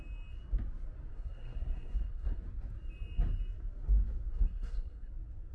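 Tram interior: the low rumble of the car running, with a short high beep sounding three times about a second and a half apart, and a few knocks, the loudest about three and a half seconds in.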